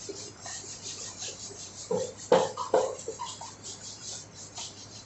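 Cloth duster wiping a whiteboard: a run of quick, faint rubbing strokes, with a few louder knocks or scrapes about one and a half to two and a half seconds in.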